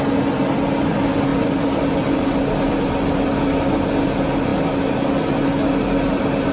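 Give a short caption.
A steady machine hum: one held low tone over an even hiss, without change.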